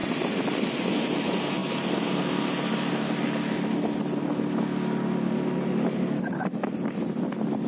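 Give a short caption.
A 9.9 hp outboard motor running steadily at cruising speed.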